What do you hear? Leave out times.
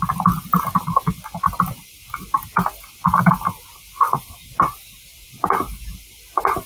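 Choppy, garbled audio from an internet call breaking up into rapid stutters and dropouts, the sign of a failing connection.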